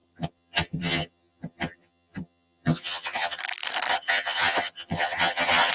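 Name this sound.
foil wrapper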